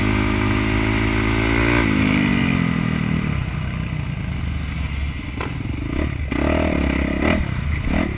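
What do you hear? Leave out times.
Supermoto motorcycle engine under race throttle, heard from the rider's helmet, its pitch climbing and dropping again and again as it is revved and shifted through the gears.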